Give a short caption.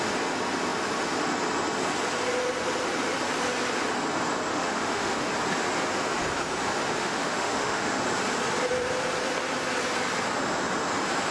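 Large flatbed UV printer running: a loud, steady rush of machine noise as the print carriage shuttles across the bed.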